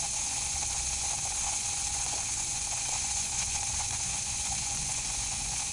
Poznan, Jezyce district, at the office - ginseng tab
everyday office routine - dissolving a ginseng tab in a glass of water.
Poznań, Poland